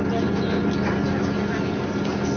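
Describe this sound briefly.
Inside the carriage of a diesel passenger train running along the line.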